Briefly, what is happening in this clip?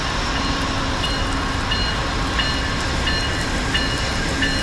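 Amtrak passenger train led by diesel locomotives approaching and passing close by in deep snow: the engines give a steady rumble, and a high ringing repeats at an even beat for most of the pass.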